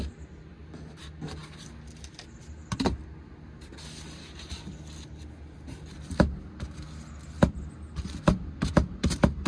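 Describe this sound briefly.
Electric exhaust fan running with a quiet, steady hum, which the owner feels is bogging down for lack of intake air through a partly closed louver.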